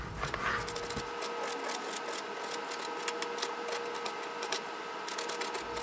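Kitchen knife chopping tomato and then green pepper on a wooden cutting board: a quick, irregular run of sharp taps as the blade strikes the board.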